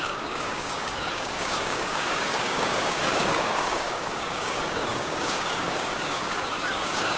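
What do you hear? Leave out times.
Sea surf washing over a rocky, weed-covered foreshore, with wind.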